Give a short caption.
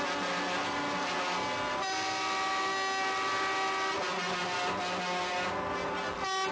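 Truck air horns sounding together in a loud sustained chord of several tones.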